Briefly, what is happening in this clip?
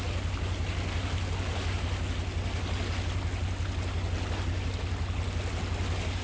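A motor boat's engine drones steadily under the rush and churn of its propeller wash.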